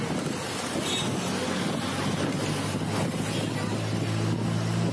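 Bus engine running and road noise heard from inside the moving bus, with wind on the microphone. The engine's low drone grows stronger in the second half.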